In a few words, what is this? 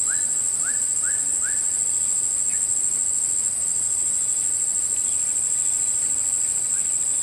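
insects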